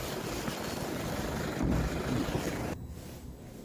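Street noise of passing traffic with wind rushing on the microphone as a steady hiss, and a single thump a little under two seconds in. It cuts abruptly to a much quieter room about three seconds in.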